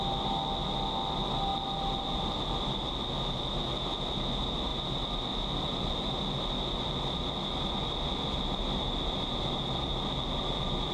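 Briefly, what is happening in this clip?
Steady rush of high-speed air in an indoor skydiving wind tunnel's flight chamber, with a constant high whine over it.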